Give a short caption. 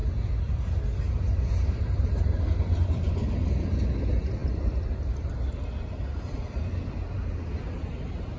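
Freight cars of a long manifest train rolling slowly past on the rails.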